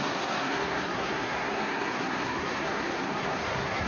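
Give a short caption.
Muddy, rain-swollen water rushing and churning through an irrigation channel, tumbling over a concrete edge.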